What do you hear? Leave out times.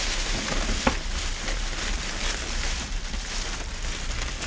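Clear plastic trash bags crinkling and rustling as they are handled and pulled about in a metal dumpster.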